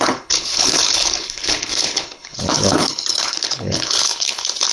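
Plastic packaging bags crinkling in irregular bursts as they are handled; the bags hold radiator valves and pipe fittings.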